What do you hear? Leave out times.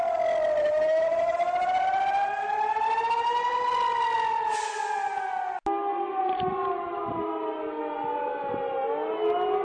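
Civil-defence air-raid siren wailing.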